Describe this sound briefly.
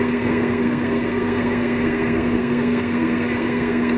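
Steady low hum of a jacuzzi's pump motor running, with two spells of fabric rustling as laundry is pulled off the line.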